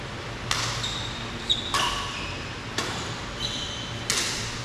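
Badminton rally: rackets strike the shuttlecock five times, about a second apart. Between the hits, shoes squeak briefly on the court, over a steady low hum.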